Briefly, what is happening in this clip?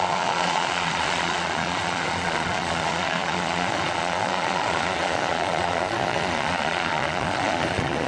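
Lockheed C-130 Hercules' four Allison T56 turboprop engines running as the aircraft rolls along the runway. It is a loud, steady propeller and turbine drone.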